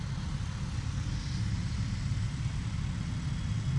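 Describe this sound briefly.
Motorcycle engines idling in a steady low rumble.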